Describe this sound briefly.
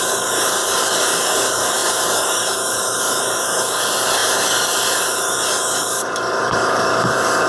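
Airbrush spraying thinned acrylic paint: a steady hiss of air, over the faint even hum of its air compressor.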